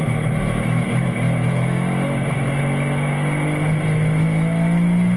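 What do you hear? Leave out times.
Porsche 996 GT3 Cup's naturally aspirated flat-six engine under racing load, heard from inside the cockpit: the pitch climbs through each gear and drops in a step at every upshift, with repeated dips as the driver brakes and downshifts for corners.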